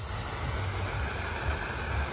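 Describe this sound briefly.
Fireworks display.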